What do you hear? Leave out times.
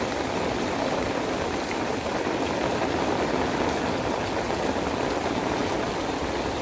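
Heavy rain pouring down steadily.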